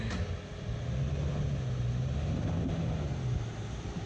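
First-generation Toyota Sequoia's V8 engine running at low revs under load as the SUV crawls up over a rock ledge, a steady low engine note.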